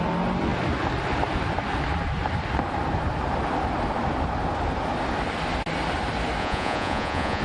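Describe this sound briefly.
2002 Audi S4's twin-turbo 2.7-litre V6 driving through the gears.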